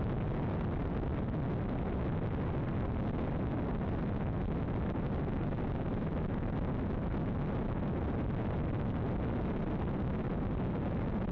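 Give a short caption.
Model airplane's motor and spinning propeller with wind rushing over the onboard camera's microphone in flight: a steady, very loud rushing drone that does not let up.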